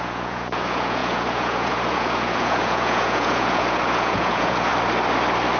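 Rushing water of a river rapid, a steady noise that gets louder about a second in, over a low steady hum.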